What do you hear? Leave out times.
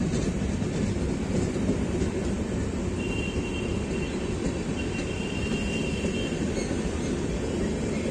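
LHB passenger coaches of an Indian Railways express rolling past: a steady rumble of steel wheels on the rails with clickety-clack from the rail joints.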